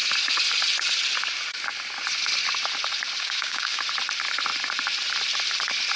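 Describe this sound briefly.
Rain falling: a steady hiss with many sharp, irregular ticks of drops striking close by.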